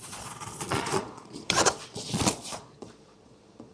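Nylon tent fabric rustling and scraping in several swells while the hard-shell roof tent's lid is pushed down over it, for about three seconds.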